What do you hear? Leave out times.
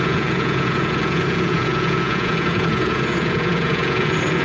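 Diesel engines of a Daewoo wheeled excavator and a farm tractor running steadily while the excavator works loading soil.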